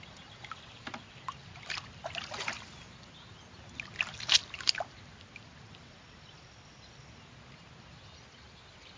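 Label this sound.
fish splash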